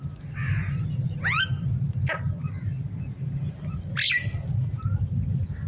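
Crows giving two short, sharply rising calls, about one and a half seconds in and again about four seconds in, with a single sharp tap between them, the loudest sound, over a steady low hum.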